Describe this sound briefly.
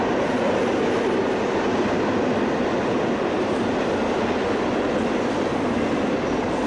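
Double-stack intermodal freight train's well cars rolling past, a steady, even noise of steel wheels running on the rails.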